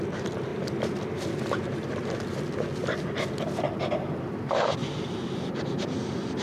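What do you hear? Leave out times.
Jack Russell terrier panting and snorting.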